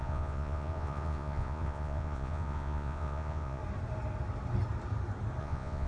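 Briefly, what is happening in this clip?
Amtrak passenger train rolling along the track, heard from inside its last coach car: a steady low rumble of wheels on rail.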